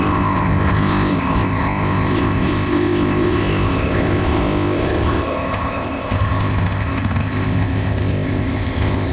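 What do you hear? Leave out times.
Yamaha RX-100's two-stroke single-cylinder engine running as the motorcycle is ridden, its revs rising and falling with the throttle.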